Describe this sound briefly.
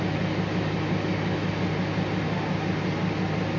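City bus engine idling while the bus stands still, heard from inside the passenger cabin as a steady low hum.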